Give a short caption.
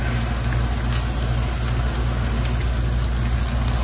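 Onion soffritto sizzling gently in olive oil in an aluminium frying pan, a steady soft hiss over a low hum.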